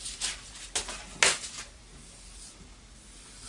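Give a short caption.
Steel knife blade stroked by hand across 1200-grit sandpaper on a soft backing to convex the edge.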